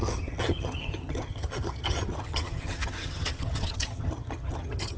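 A person chewing a mouthful of pan-fried flatbread, with many short, irregular mouth clicks.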